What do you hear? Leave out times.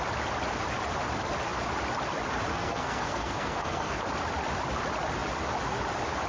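Steady rushing noise of flowing water, even and unbroken.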